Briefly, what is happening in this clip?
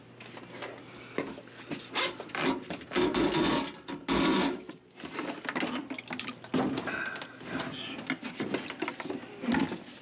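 A small motor running steadily and loudly with a low hum.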